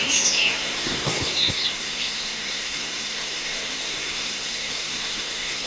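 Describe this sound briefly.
Hen harriers calling around a prey hand-over in flight: a series of loud, short whistled notes, each falling sharply in pitch.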